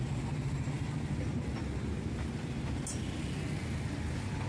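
Steady low engine rumble of motorbikes and traffic on the street, with a brief high hiss about three seconds in.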